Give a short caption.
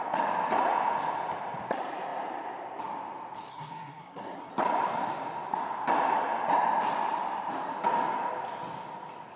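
Racquetball rallies: the hard rubber ball cracking off racquets, walls and floor, each hit ringing in the echoing enclosed court. The hits come in four runs of play with short pauses between, and a brief high squeak comes just before the last run.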